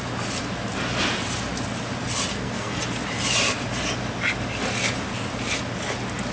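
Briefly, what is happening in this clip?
A long slicing knife scraping and knocking against cobia skin and a wooden cutting board as the fillet is skinned, in irregular short strokes over a steady low hum.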